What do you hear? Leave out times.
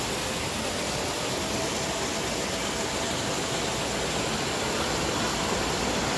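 Steady, unbroken hiss of falling rain.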